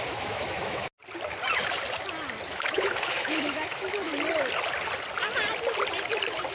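River water flowing and lapping, a steady rushing hiss, with faint voices wavering over it. The sound cuts out completely for a moment about a second in.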